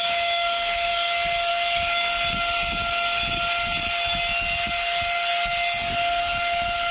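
Cordless handheld car vacuum cleaner running with a steady high whine over rushing air. Its nozzle works across the dashboard, adding irregular low bumps and scrapes.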